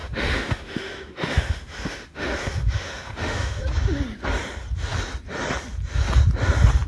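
A person panting hard in quick, rhythmic breaths, about two a second, while carrying water up a steep mountain path: the breathlessness of heavy exertion.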